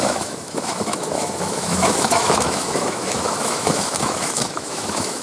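Leafy brush swishing and scraping against the loaded panniers of a pack-wheel game cart as it is pushed through dense undergrowth. A steady rustle runs throughout, with many small snaps and knocks.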